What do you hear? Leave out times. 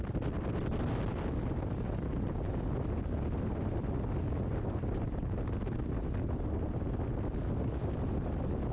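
Strong wind buffeting the microphone: a loud, steady rumble with hiss above it that does not let up.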